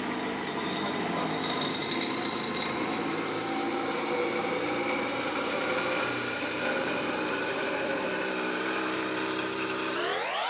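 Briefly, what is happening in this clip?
Pedestal bench grinder running as a steel rocker-arm workpiece is held against its wheel.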